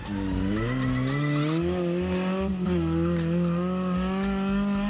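Engine of an off-road side-by-side buggy accelerating: the revs climb over the first two seconds, then hold high and steady, with a short dip about three seconds in.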